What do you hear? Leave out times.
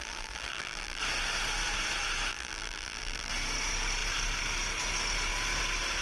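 Go-kart engine running at speed, its pitch rising and falling as the kart accelerates and slows through the corners, over a steady low rumble.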